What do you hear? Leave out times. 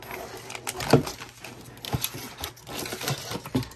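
Plastic and foil packaging bags crinkling and rustling as parts are handled.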